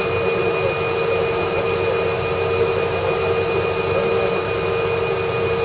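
Osaka Municipal Subway 21 series train standing at a station, its onboard equipment giving a steady hum with a constant mid-pitched tone.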